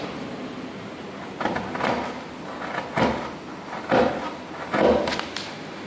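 Steel carving gouge pushed by hand through a soft wood-pulp ornament: five short cuts, roughly one a second, starting about one and a half seconds in.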